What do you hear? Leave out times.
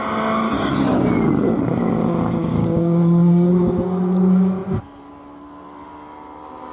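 Two rally car engines at full stage pace, one after the other. First, a Ford Fiesta rally car runs hard at high revs.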